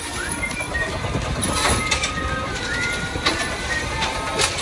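Compressed-natural-gas automated side-loader garbage truck running at the curb while its hydraulic arm lifts a recycling cart and tips it into the hopper, with a few sharp clanks.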